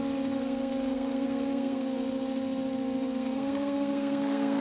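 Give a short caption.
Four brushless quadcopter motors (SunnySky 2212 980kv) spinning 9x5 props, heard from the onboard camera as a steady pitched whine.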